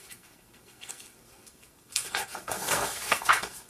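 A page of a picture book being turned: paper rustling for about two seconds, starting about halfway through, after a faint start.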